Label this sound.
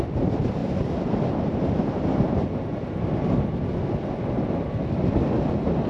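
wind and vehicle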